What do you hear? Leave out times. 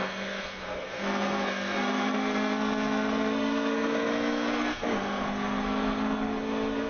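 Race-prepared car's engine, heard from a bumper-mounted camera, accelerating hard through the gears: the pitch climbs, breaks sharply at each upshift and climbs again, several times over.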